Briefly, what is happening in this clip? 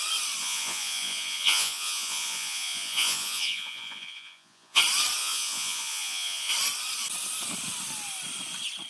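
Sliding compound miter saw making repeated partial-depth cuts into a wooden board to form a row of kerfs.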